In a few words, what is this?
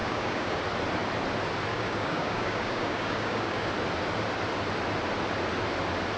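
ambient noise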